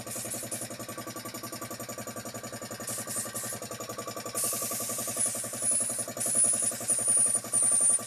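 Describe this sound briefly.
An air compressor runs steadily with a fast pulsing throb. A gravity-feed spray gun hisses in two short bursts.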